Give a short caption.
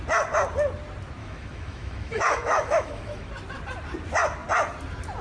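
A cockatoo barking like a dog.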